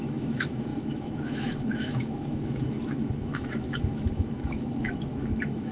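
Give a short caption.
Close-miked eating sounds: chewing fried fish and rice with wet mouth clicks, and fingers picking at the fish and rice on the plate, with many short sharp clicks throughout over a steady low hum.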